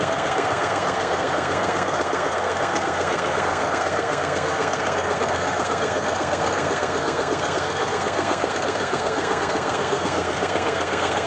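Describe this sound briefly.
Power tiller's single-cylinder diesel engine running with a steady, fast knocking beat.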